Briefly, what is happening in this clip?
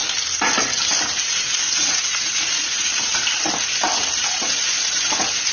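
Cubed capsicum and onion frying in hot oil in a metal kadai.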